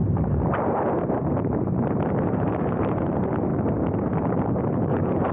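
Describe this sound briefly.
Wind rushing over a small action camera's microphone as an e-bike rolls along a road.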